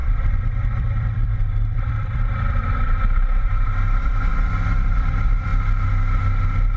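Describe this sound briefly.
Honda VFR800 V-Tec's V4 engine running steadily under way, heard from the bike with wind and road noise; the engine note rises and falls a little several times.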